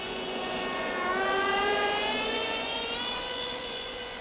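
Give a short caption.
Electric motor and propeller of a Z84 foam flying wing whining as it flies overhead.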